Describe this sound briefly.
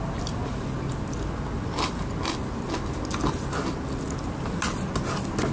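Close-up chewing and crunching of crisp dried fish eaten by hand, with irregular sharp clicks and crackles.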